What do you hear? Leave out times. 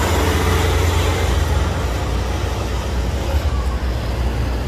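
City street traffic with buses and cars.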